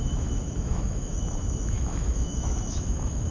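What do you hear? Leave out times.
Steady, high-pitched chorus of insects, several unbroken buzzing tones at once.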